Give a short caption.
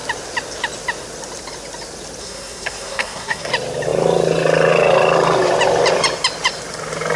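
Waterhole wildlife calling.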